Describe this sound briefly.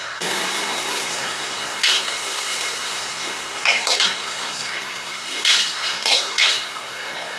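Pad thai frying in a wok with a steady sizzle, punctuated by repeated sharp clanks and scrapes of a metal spatula against the pan.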